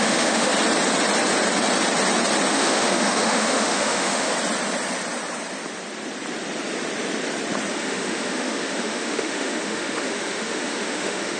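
Steady rush of a mountain creek cascading over rocks, loudest at first and fading to a lower, steadier level about halfway through.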